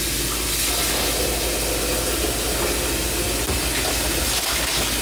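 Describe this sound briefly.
Tap water running steadily from a faucet, filling a pitcher to top up the dishwasher's reservoir.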